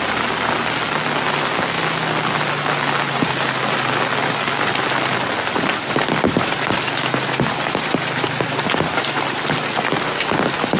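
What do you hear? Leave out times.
Steady rain falling.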